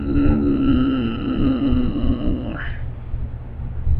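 A person humming one long closed-mouth "mmm", its pitch sliding slowly down before it stops about three seconds in.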